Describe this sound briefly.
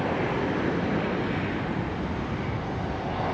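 Twin-engine jet airliner at takeoff thrust on its takeoff roll.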